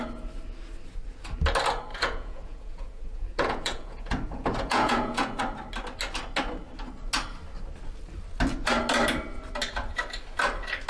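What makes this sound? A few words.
cordless drill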